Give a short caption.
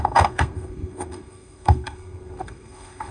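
Plastic Lego bricks being handled and pressed together.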